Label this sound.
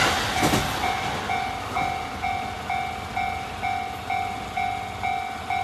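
level crossing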